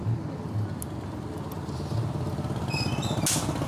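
Steel pick clicking and clinking against the piston of a stripped scooter engine as the piston is taken off, with a sharp metallic clink about three and a half seconds in. A motorcycle engine runs steadily in the background.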